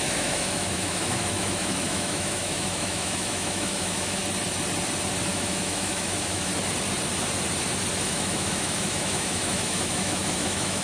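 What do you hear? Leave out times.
Rice crispy snack extrusion production line running.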